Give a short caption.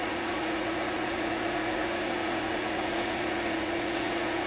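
Steady electrical hum with two constant low tones over an even background hiss, unchanging throughout.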